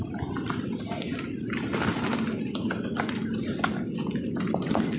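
House crows pecking at food in a plastic bowl: scattered light taps and clicks of beaks, with a sharper tap about four and a half seconds in, over a steady low background rumble.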